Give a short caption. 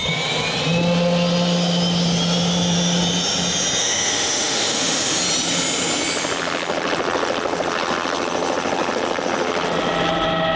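Turbine helicopter starting up.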